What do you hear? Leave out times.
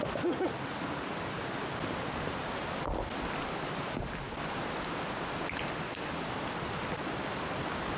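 Steady rush of flowing water, with a few sharp wooden knocks and thuds as a dry dead log is handled and set down across rocks.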